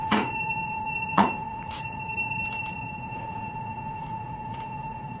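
A struck tuning fork ringing with one steady high tone that slowly fades, while a ping pong ball on a string clicks against the end of its vibrating prong about six times, the clicks strongest in the first two seconds. The ball is knocked away each time by the fork's vibration.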